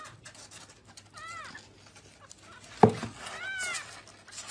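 A kitten mewing: several short, high calls that each rise and fall. A sharp knock about three seconds in is the loudest sound.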